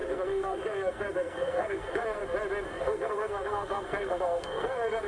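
Horse-race radio commentary: a man's voice calling the closing stages of a race in quick, unbroken speech, on an old radio recording.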